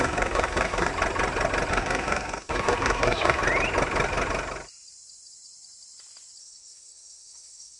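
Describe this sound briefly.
An engine running with a fast, even knocking beat, in the manner of a diesel machine.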